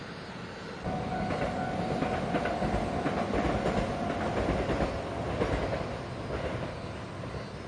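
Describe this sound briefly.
JR West 227 series electric multiple unit passing close by, its wheels clacking over the rail joints with a steady whine above.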